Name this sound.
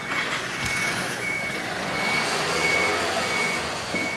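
reversing alarm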